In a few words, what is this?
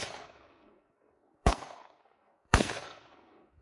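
gunshot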